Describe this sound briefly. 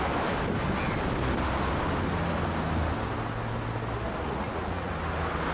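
City street traffic: cars and a minibus driving past on a multi-lane road, their engines and tyres swelling and fading as each one passes, over a steady background of traffic.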